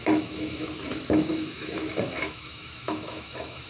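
Wooden spoon stirring milk boiling down for khoya in a steel pot, knocking against the pot's sides several times. The two loudest knocks come about a quarter second and just over a second in.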